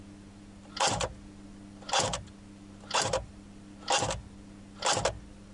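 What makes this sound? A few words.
airsoft gun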